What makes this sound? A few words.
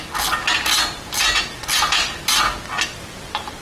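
ratchet wrench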